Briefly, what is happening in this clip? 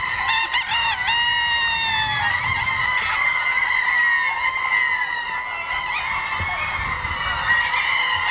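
A large flock of hens clucking and calling without pause, many voices overlapping, with louder rising-and-falling calls standing out now and then.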